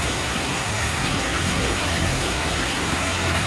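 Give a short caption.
Fountain jets splashing steadily into a stone basin: a constant hiss of falling water.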